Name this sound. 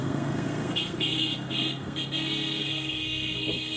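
car horn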